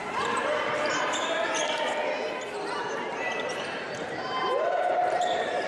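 Basketball game court sound: the ball dribbled on the hardwood floor, with sneaker squeaks and scattered voices in a large, echoing arena. Near the end a voice calls out and holds the note for about a second.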